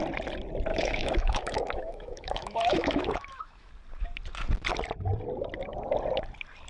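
Pool water churning and bubbling around a waterproof GoPro as it dips under the surface and back up, with a couple of sharp splashes from people jumping into the pool.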